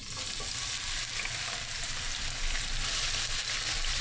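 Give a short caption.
Thinly sliced onions sizzling as they are sautéed in hot oil in a frying pan.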